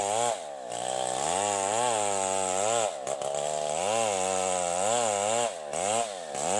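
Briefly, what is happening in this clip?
STIHL chainsaw ripping lengthwise through coconut timber at full throttle.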